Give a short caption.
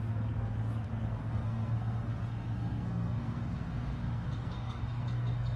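Diesel locomotive engine running out of sight, a deep steady drone.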